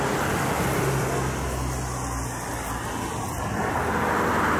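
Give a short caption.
Steady road traffic noise with several vehicles swelling past, over a low, steady engine rumble.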